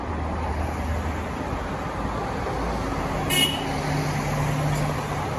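Road traffic on a city street: cars driving past with a steady tyre and engine hum that swells after the halfway point. A single very short high-pitched chirp cuts through a little past the middle.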